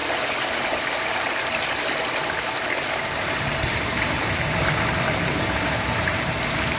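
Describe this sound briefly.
Steady rush of water from a pool's wall cascade.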